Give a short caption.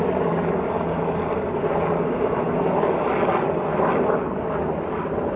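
Two military helicopters flying overhead: a steady rotor and engine drone with a low rumble underneath.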